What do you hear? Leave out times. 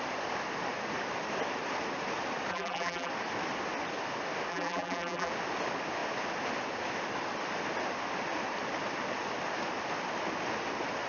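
Fast mountain river rushing over white-water rapids, an even, unbroken noise of water.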